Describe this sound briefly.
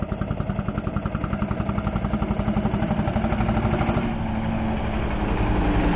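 Vintage tractor engine running with a rapid, even exhaust beat that grows louder as the tractor approaches.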